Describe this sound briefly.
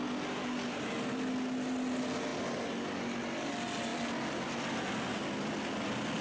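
Stock cars racing on an oval track.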